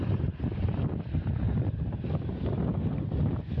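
Wind buffeting an outdoor microphone: a loud, uneven rumble of low noise that rises and falls in gusts.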